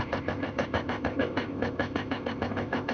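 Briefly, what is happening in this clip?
Hydraulic rock breaker on a JCB tracked excavator hammering hard rock in a fast, even rapid-fire rhythm, over the steady hum of the excavator's diesel engine.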